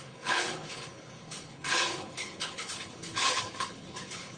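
Manual chain block (3-ton chain hoist) being hauled by hand, its chain clattering and rattling through the hoist in a loud burst with each pull, about every one and a half seconds, as it lifts a heavy steel pipe.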